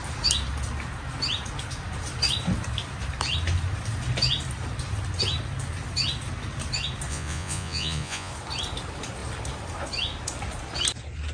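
A single small bird calling over and over, a short high chirp about once a second, over a faint steady low rumble. The calls stop about a second before the end.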